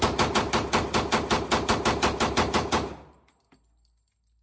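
Glock 27 Gen 4 .40-caliber subcompact pistol fired in a rapid string of single shots, about five or six a second, emptying an extended 22-round magazine. The shooting stops about three seconds in.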